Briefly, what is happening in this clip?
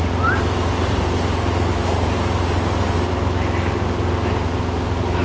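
Steady low mechanical hum, even throughout, as from an engine or machine running.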